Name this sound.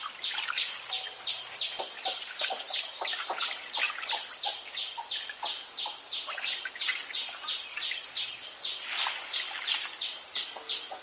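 chirping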